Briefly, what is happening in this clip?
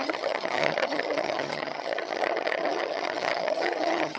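Plarail toy train's small battery motor and gearbox whirring steadily as it runs along plastic track, heard close up, with frequent irregular clicks and rattles from the wheels passing rail joints.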